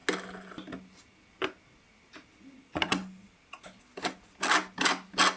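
3D-printed PLA plastic gears and stand parts clicking, knocking and rubbing as they are handled and fitted together, with a quick run of about four clicks a second near the end. A low steady hum lies underneath.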